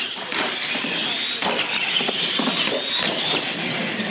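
Two R/C monster trucks launching side by side in a drag race, their electric motors and gears whining and climbing in pitch over the first three seconds as they accelerate across the floor.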